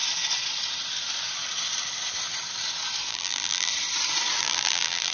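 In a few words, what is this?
toy train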